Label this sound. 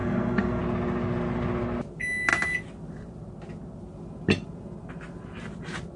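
oven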